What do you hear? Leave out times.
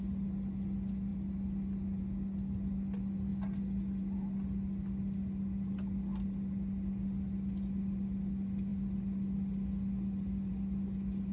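Steady cabin drone inside an Airbus A320 on the ground, a constant low hum held at one pitch over a low rumble.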